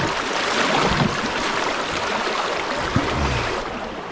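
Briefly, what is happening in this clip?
Rushing river water around a paddled canoe in a swift, a steady wash of noise, with a few low thumps from the paddle and boat.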